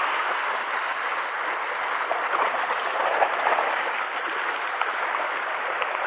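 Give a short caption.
Small sea waves washing against a rocky shoreline.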